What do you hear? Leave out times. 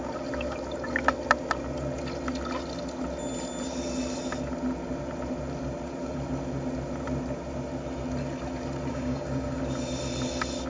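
Underwater ambience picked up by a camera housing: a steady low drone with several steady hum tones.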